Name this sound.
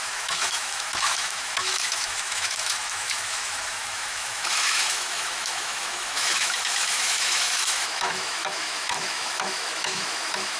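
machete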